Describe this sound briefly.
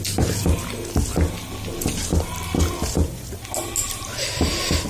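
Close-up chewing and lip-smacking of a person eating soft rice and mashed potato by hand: a string of irregular small wet clicks.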